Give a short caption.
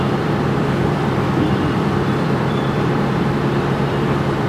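Hot-air SMD rework station blowing steadily with a constant low hum while it heats a board-to-board connector to desolder it from a phone display flex cable.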